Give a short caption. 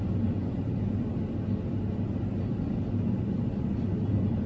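Fendt 942 Vario tractor running steadily under load while baling, heard from inside its cab as an even low drone.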